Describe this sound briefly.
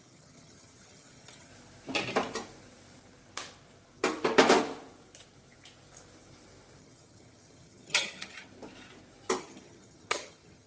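Four eggs being cracked one after another into a nonstick pan of cooking masala: scattered sharp taps and knocks of eggshell and hands against the pan.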